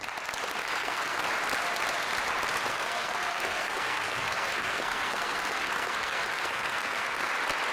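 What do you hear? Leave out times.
Loud, sustained applause from a large standing audience, rising at once to full strength and holding steady without a break.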